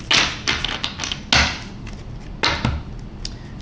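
Tarot cards being handled, giving about six separate sharp taps and snaps. The loudest comes about one and a half seconds in.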